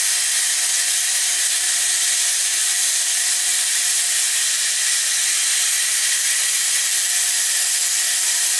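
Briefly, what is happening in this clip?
Steady hiss of dust-collection suction running alongside a small lathe turning a wooden blank, with a toolpost-held tool cutting the wood down quickly.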